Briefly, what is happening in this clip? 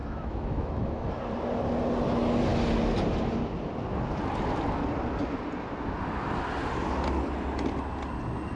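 Kaabo Wolf Warrior electric scooter being ridden, with off-road tyres: a steady rush of wind and tyre noise.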